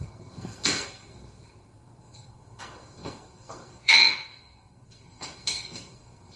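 Nunchaku being swung and caught during a kata, giving about six sharp clacks as the handles are caught and snapped against the hands and body. The loudest clack comes about four seconds in and has a brief ringing edge.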